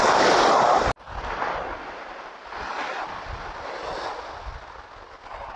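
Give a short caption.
Small waves breaking and washing up a shingle beach in soft, swelling rushes.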